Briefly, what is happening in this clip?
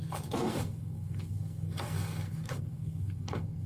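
A steady low hum with a few soft clicks and knocks over it.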